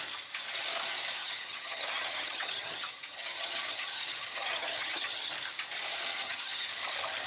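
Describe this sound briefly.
A slot car running laps around the track.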